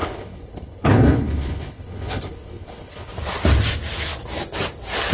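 A sharp knock about a second in as the aluminium cylinder head is moved on the bench, then a paper shop towel rubbing over the wet lapping sheet, with a couple of softer thumps.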